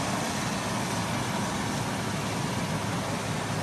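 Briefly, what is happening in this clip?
John Deere 670CH motor grader's diesel engine running steadily as the grader works across loose dirt.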